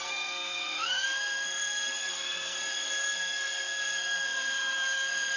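Electric drill running as it bores a hole, its motor whine rising in pitch about a second in and then holding steady at full speed.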